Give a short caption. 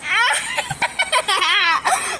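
A child's high-pitched, play-acted crying: a long wavering wail.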